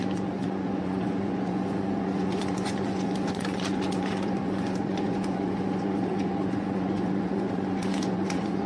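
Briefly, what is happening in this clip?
A metal spoon clinking a few times against a glass bowl and glass while thick purée is scooped.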